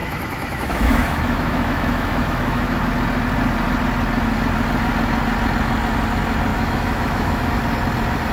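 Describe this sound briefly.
A vehicle engine running steadily.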